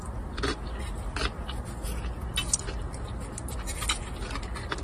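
Close-up chewing of a mouthful of bean dip, with scattered short wet mouth clicks over a low steady background rumble.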